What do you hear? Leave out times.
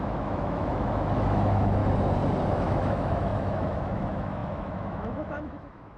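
Trucks and cars passing on a road with a steady traffic rumble, and a truck's air horn sounding about six short blasts, followed soon after by a few more.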